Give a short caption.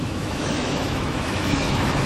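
Double-stack intermodal freight train passing close by: the cars roll past in a steady rumble, with the wheels clacking over the rails again and again.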